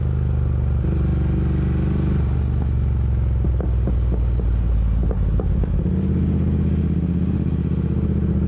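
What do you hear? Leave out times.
Triumph Speed Twin 1200's parallel-twin engine under way, rising in pitch and dropping back several times as the rider accelerates and changes gear.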